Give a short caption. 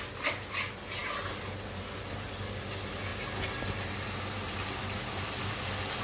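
A spoon stirring and scraping thick curry masala in a hammered metal pot.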